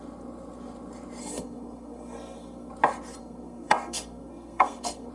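Chef's knife slicing cold cooked turkey on a wooden cutting board. A quiet first half is followed by several sharp knocks of the blade meeting the board.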